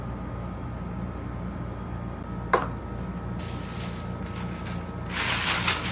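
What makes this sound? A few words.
tissue paper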